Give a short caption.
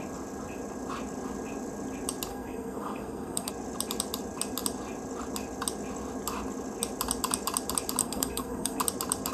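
Clicking of an Apple USB keyboard and puck mouse.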